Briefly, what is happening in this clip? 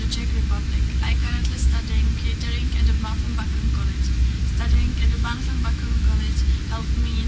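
A young woman speaking to the camera over a loud, steady low hum.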